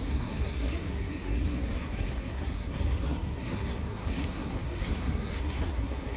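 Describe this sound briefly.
Cars of a long CN mixed freight train (tank cars, boxcars and autoracks) rolling past.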